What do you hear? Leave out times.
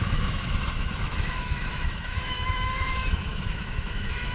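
Kuberg Ranger 14 kW electric motorbike's motor whining, its pitch rising and falling as the bike speeds up and slows, over a steady low rumble of wind on the microphone.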